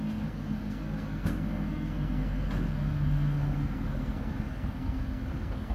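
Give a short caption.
Rear-loader garbage truck's engine and hydraulics running through a packer cycle, sweeping the hopper's load into the body.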